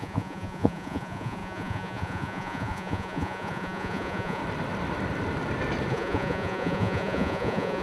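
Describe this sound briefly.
Class 73 electro-diesel locomotive hauling a train of coaches, growing steadily louder as it approaches.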